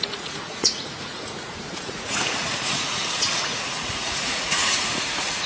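Water poured into a hot wok of shrimp and chillies, a steady hiss that starts suddenly about two seconds in. Before it, only faint background with a few small clicks.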